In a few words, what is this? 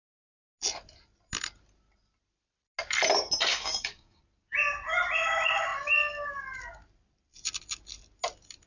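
rooster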